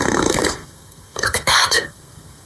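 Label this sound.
whisper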